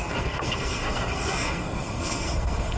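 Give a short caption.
Wind rumbling on the microphone while walking outdoors.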